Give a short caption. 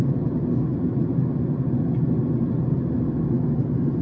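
Steady cabin drone of a jet airliner in cruise: engine and airflow noise heard from inside the cabin, deep and even with no change.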